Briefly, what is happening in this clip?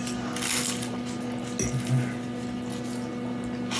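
Metal fork clinking and scraping against a plate while twirling spaghetti: a few sharp clinks spread through, with softer scrapes between, over a steady low hum.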